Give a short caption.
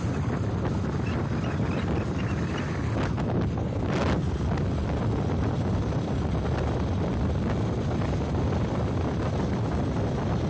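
Steady wind rush buffeting the microphone of a moving motorbike, with the bike's engine running underneath.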